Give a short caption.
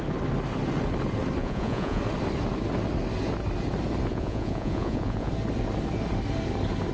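Bajaj Pulsar 220's single-cylinder engine running at road speed under steady wind rush on the microphone.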